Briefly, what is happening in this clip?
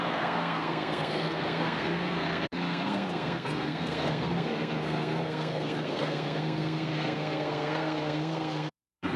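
Unlimited hydroplane racing boats at full speed, their engines sounding like aircraft, with a loud wash of spray; the engine pitch rises and falls as boats pass.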